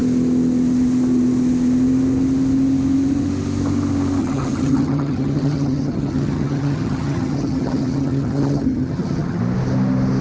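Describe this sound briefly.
Jet ski engine running at speed, a steady droning note with wind on the microphone.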